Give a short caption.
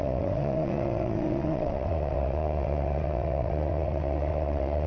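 Can-Am Maverick X3 XRC Turbo RR's turbocharged three-cylinder engine under way, heard from inside the fully enclosed cab. The revs climb and fall several times as the throttle is worked, with a steady low drone in between.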